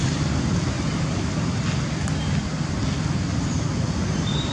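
Steady outdoor background rumble and hiss, with a brief thin high tone near the end.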